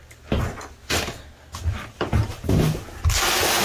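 Reproduction flintlock pistol being worked by hand: a few sharp mechanical clicks and snaps from the hammer, then a hiss lasting under a second near the end.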